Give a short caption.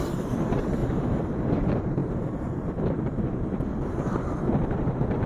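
Steady wind rush over the microphone with road noise from a Simple One electric scooter riding at speed on the highway; there is no engine sound, as the scooter is electric.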